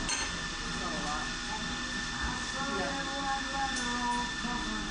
Montreal: Le Cagibi - Le Cagibi
equipment used: PMD660 Portable Solid State Recorder with two Shure 58 Microphones